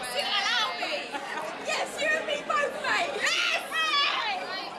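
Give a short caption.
Excited chatter of several women's voices talking and calling out over one another, with no single voice clear, in a busy, echoing bar.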